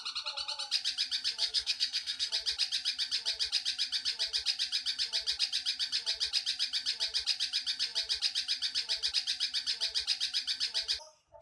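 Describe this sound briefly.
Long-tailed shrike (cendet) singing imitated tree-sparrow chatter.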